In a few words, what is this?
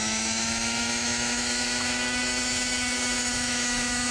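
RC helicopter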